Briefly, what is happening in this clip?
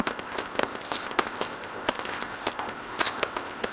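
Rain falling, with many irregular sharp ticks of drops over a steady hiss.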